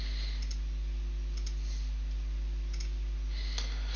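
Computer mouse clicking several times at uneven intervals, over a steady low hum.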